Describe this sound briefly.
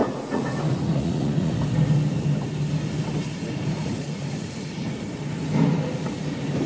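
Steam locomotive working slowly with a train of carriages: loud, steady steam hissing with irregular heavier beats and clanks.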